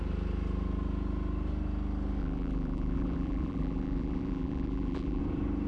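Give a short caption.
Fishing boat's engine running steadily, a low hum with a few held tones that shift slightly now and then.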